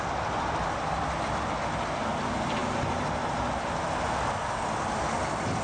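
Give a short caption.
Diesel engines of articulated lorries running at low speed as they pull slowly past close by.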